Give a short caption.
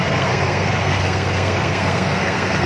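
Kubota DC-70 combine harvester running steadily while cutting ripe rice: a constant low engine drone under a broad mechanical hum from the machine.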